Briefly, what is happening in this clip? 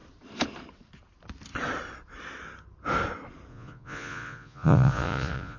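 A man breathing hard.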